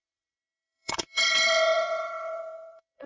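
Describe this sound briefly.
A few sharp clicks.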